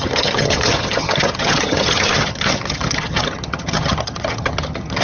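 Crinkly snack-chip bag rustling as it is pulled open and handled, a dense crackling that is loudest about two seconds in and stops about half a second before the end.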